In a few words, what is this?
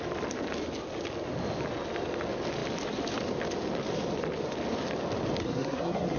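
wind noise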